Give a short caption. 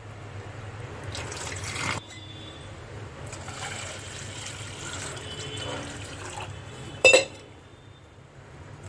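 Water pouring and sloshing over grain being rinsed in a steel pot, with several sharp clinks of steel utensils that ring briefly.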